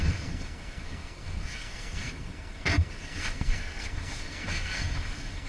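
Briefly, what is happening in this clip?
A caver crawling through a low rock passage.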